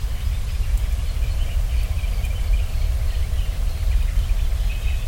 Berlin, Buch, Mittelbruch / Torfstich - wetland, nature reserve
03:00 Berlin, Buch, Mittelbruch / Torfstich 1
Deutschland, 19 June 2020, 03:00